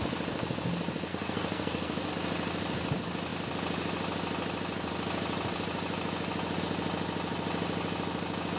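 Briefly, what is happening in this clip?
Band sawmill with the blade cutting mahogany.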